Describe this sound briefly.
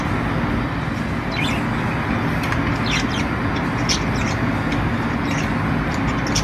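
Steady low mechanical hum.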